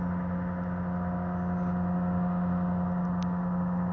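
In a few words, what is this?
boat engine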